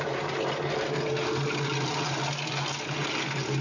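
Kadıoğlu CKS 80D variable-speed walnut hulling machine running steadily: its motor hums while green walnuts churn in the perforated drum.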